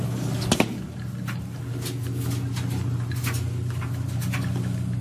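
A steady low mechanical hum made of several even tones, growing a little louder, with a few sharp clicks on top, the loudest a quick double click about half a second in.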